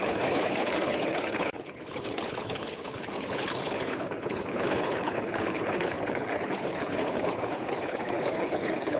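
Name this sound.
toy truck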